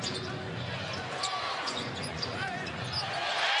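Basketball arena crowd noise during live play, a steady hum of many voices, with a basketball being dribbled on the hardwood court.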